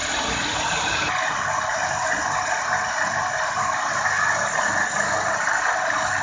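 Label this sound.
angle grinder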